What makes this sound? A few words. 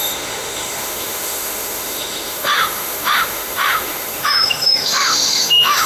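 bird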